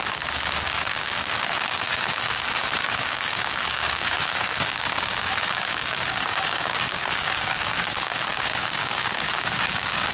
Hawkesworth Bridge, Macal River Park, Joseph Andrew Dr, San Ignacio, Belize - Cicadas in the rain
Cicadas during rainy season in San Ignacio, Belize
7 January 2016, ~10:00